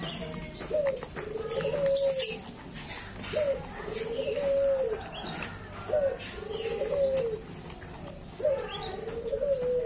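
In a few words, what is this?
dove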